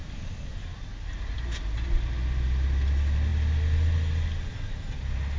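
Scania truck's diesel engine running steadily, heard inside the cab as a deep, even drone, with a short click about one and a half seconds in.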